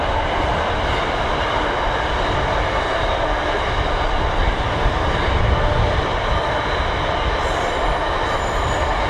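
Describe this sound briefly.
Double-stacked container wagons of a long intermodal freight train rolling steadily past: a continuous rumble of steel wheels on rail with steady high ringing tones from the wheels.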